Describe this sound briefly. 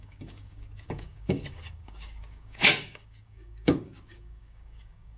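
Irregular knocks and clicks of hand tools and metal parts being handled.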